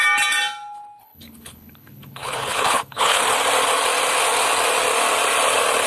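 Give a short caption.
IMAX IMRS20 20V cordless reciprocating saw running at full speed, its blade cutting rusty steel tubing.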